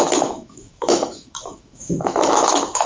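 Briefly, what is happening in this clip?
Plastic snack packet crinkling as it is torn open and handled.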